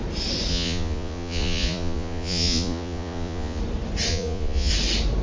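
Hair being gripped, pulled and rubbed against the scalp in a hair-cracking head massage: five short rustling swishes, each under half a second.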